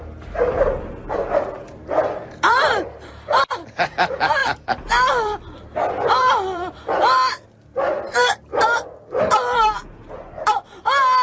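A dog barking and whining in a string of short calls, many rising and falling in pitch, with brief gaps between them.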